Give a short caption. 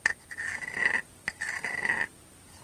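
Spoon stirring a drink in an earthenware mug, scraping and clicking against the inside. Light clicks and scrapes run throughout.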